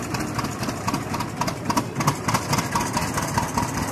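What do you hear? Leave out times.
Vintage John Deere two-cylinder tractor engine idling with a rapid, uneven putt under light load.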